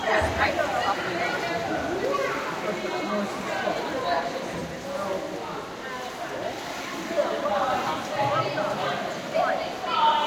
swimming pool lessons
Short recording of very busy pool with multiple lessons. England
pool, children